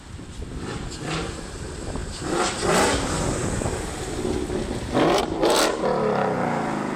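Ford Mustangs driving past one after another on a wet road, engines running over tyre hiss. There are two loud passes, about two and a half and about five and a half seconds in, and after the second the engine note falls in pitch as the car goes away.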